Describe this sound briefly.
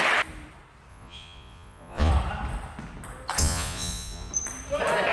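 Table tennis rally: the ball clicks sharply off rackets and the table, with short high pings.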